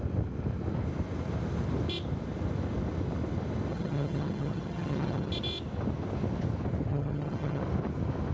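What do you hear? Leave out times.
Motorcycle on the move, heard from the rider's seat: a steady mix of engine and road noise.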